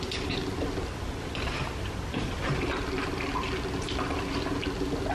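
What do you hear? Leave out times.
Close-up eating sounds: chewing a crispy fried chicken wing.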